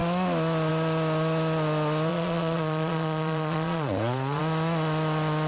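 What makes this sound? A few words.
chainsaw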